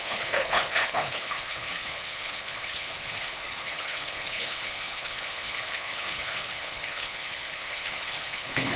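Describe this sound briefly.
A pan sauce of balsamic vinegar and white wine with radicchio sizzling and bubbling in a hot frying pan, a steady hiss, with a few brief louder bursts over it.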